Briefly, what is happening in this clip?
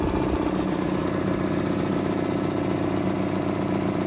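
ABAC B2800 two-cylinder, belt-driven piston air compressor running steadily after a rebuild with new gaskets and piston rings.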